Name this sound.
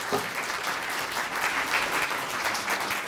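applause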